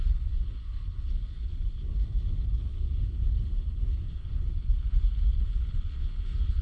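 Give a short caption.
Radio-controlled autogyro's motor and propeller droning in flight, the pitch shifting up and down several times, over heavy wind buffeting on the microphone.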